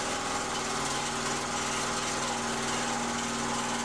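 Portable open-frame generator's engine running steadily just after it has started, a constant engine hum.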